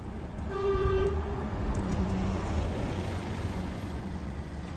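A vehicle horn gives one short toot about a second in, while an Alexander Dennis Enviro400H hybrid double-decker bus drives past, its engine and tyre noise swelling and then fading.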